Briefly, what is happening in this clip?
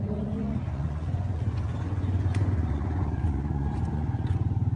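A passing motor vehicle's engine.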